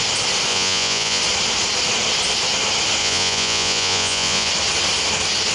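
Distant rumble of two CSX ES44DC diesel locomotives with 12-cylinder GE Evolution engines, approaching and slowly growing louder, under a steady high hiss.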